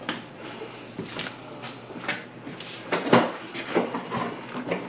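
Irregular knocks and clicks from a sliding closet door and things being handled in the closet, the loudest a little over three seconds in.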